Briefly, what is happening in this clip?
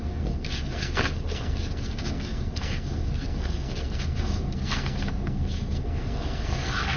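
Chinese ink brush swishing and scraping across paper in a series of short strokes.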